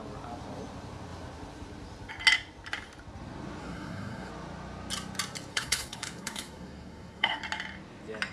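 Light clinks and taps of a wire whisk against a mixing bowl and small dishes being handled while kimchi seasoning is mixed: a few taps about two seconds in, a quick run of clicks in the middle, and another short group near the end.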